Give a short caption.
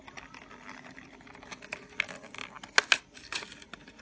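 Hands opening a Hot Wheels blister card: the clear plastic blister crackles and clicks as it is pried from the cardboard backing and the diecast car is pulled out. The sharp crackles come irregularly, with short pauses between them.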